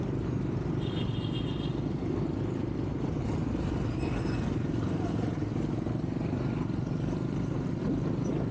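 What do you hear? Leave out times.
A vehicle travelling along a road: a steady low drone of engine and tyre noise.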